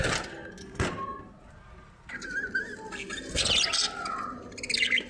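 A flock of caged budgerigars chirping and warbling in short scattered bursts, with a few short knocks among them.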